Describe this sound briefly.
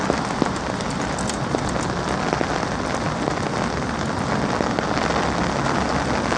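Rain falling steadily, an even hiss dotted with sharp drop ticks.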